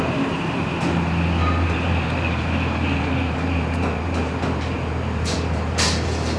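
A steady low rumble with a faint higher whine, and a few light clicks about four and a half and five and a half seconds in.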